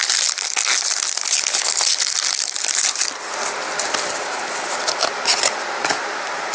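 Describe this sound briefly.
The foil wrapper of a Panini Contenders hockey card pack being torn open and crinkled by hand.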